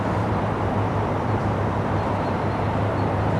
Онежская наб., Петрозаводск, Респ. Карелия, Россия - On the shore of lake Onega
On the shore of lake Onega. You can hear footsteps and the noise of cars passing on the road nearby. Faintly heard the chirping of birds.
Северо-Западный федеральный округ, Россия, 12 February 2020, 16:42